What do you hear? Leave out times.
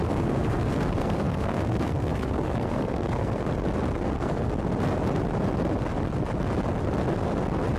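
Steady wind and road noise from a moving vehicle, with wind buffeting the microphone.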